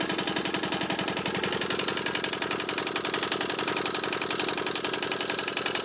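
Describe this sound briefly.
Petter AC1 single-cylinder air-cooled diesel engine running steadily with a rapid, even knock, its freed-up injection pump letting it run like new.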